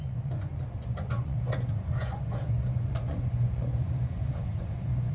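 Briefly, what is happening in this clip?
A steady low engine-like drone, with scattered light clicks and knocks as bare copper ground wire is handled and worked into a metal meter base.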